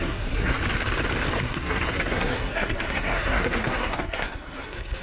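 Mountain bike riding fast down a cobblestone path: tyre rumble and rattling of the bike, with wind buffeting the microphone. It eases off near the end.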